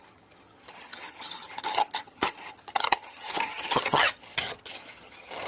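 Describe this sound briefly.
Small scissors snipping through cardstock in a series of short cuts, cutting into the scored corners of the sheet.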